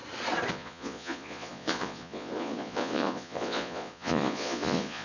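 Clunks and knocks of a stock Vanagon Westfalia kitchen cabinet being handled and carried, with a loud thump near the end.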